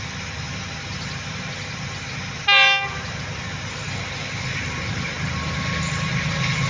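Approaching diesel locomotive, its low engine rumble growing steadily louder. About two and a half seconds in, its horn gives one short, loud blast.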